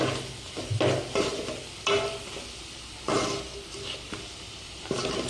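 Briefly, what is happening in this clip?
A spoon scraping and knocking against a metal pan as chicken fry is stirred.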